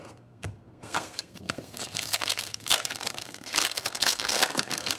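Foil wrapper of a 2011 Panini Prestige football card pack crinkling as hands tear it open: dense crinkling from about a second in, lasting about four seconds.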